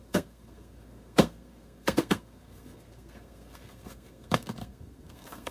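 Sharp knocks and clicks of handling close to the camera: a single knock, another a second later, then quick clusters of three or four knocks.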